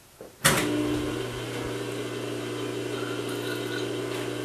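Emco V13 metal lathe switched on with a sharp clunk about half a second in, then its motor and spindle running with a steady hum as it starts a boring pass on a steel die.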